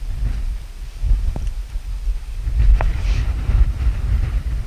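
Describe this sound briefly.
Wind buffeting the microphone as a steady low rumble.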